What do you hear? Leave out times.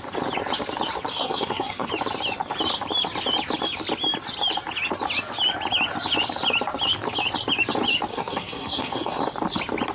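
A group of domestic ducklings peeping continuously in short, high, falling notes, over a rapid clatter of their bills pecking feed off the bottom of a plastic basin.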